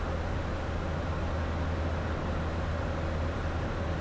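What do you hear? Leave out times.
Steady flight-deck noise of a Boeing 737-800 climbing at altitude: an even rush with a steady low hum underneath.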